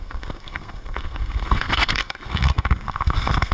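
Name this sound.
handling noise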